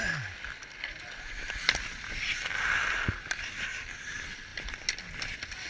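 Hockey skate blades gliding and scraping on outdoor ice, a steady hiss that swells about two and a half seconds in, with scattered sharp clacks of sticks and puck.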